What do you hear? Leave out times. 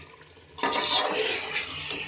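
A metal spoon stirring cubed potatoes into thick tomato masala in a metal pot, scraping and clinking against the pot.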